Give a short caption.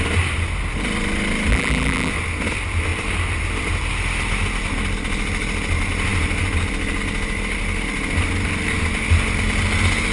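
Dirt bike engine heard from the rider's own bike on the trail, its pitch rising and falling several times as the throttle is opened and eased off.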